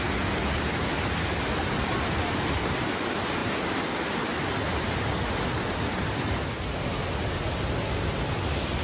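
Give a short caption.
Steady roar of rushing water from a large waterfall, an even noise that comes in suddenly and holds without change.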